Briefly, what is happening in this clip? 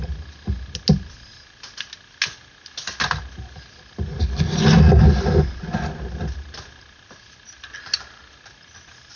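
Sharp clicks of a BLF Q8 flashlight's button switch as it is switched on and off, mixed with handling knocks against a wooden surface.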